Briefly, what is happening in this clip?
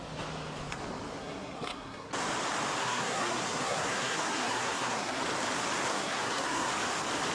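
Stream water running steadily over a riffle, a continuous rushing.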